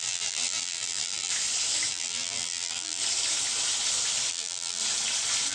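Pieces of fish frying in hot oil in a kadai, a steady sizzling hiss.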